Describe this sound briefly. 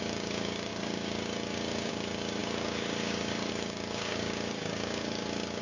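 Honda horizontal-shaft engine running steadily at speed, driving a newly installed pressure washer pump under test.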